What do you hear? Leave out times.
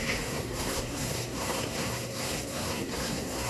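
Small foam paint roller rolling back and forth over a painted cabinet door, a faint soft rubbing with a light tap now and then.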